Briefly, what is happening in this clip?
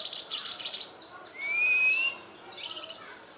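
Cucak kinoy (blue-masked leafbird) singing.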